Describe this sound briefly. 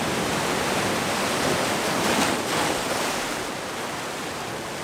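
Ocean surf washing and breaking against a rocky shore.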